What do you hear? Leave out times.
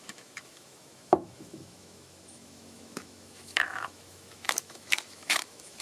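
A hand spice grinder being twisted over the meat.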